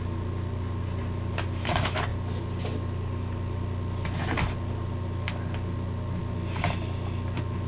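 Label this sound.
coloring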